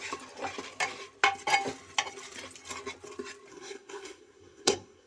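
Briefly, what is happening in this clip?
A metal ladle stirring and scraping spice masala frying in oil in a pressure cooker, with scrapes and knocks against the pot in two spells.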